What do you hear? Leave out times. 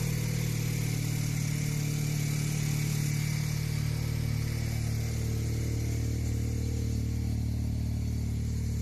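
Honda Civic's 1.8-litre R18 four-cylinder being cold-started: key and switch clicks and a repeating high beep that fades.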